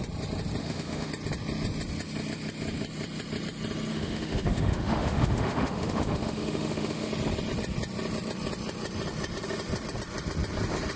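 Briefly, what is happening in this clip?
1973 Snowbug Superbug snowmobile's small engine idling steadily, briefly louder a few times.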